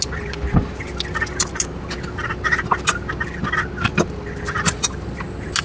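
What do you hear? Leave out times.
Garlic cloves being broken apart and peeled by hand on a wooden cutting board.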